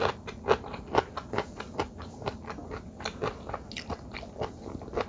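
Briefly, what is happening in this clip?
Close-miked chewing of kkakdugi (radish kimchi) fried rice, a rapid run of wet mouth clicks and crunches.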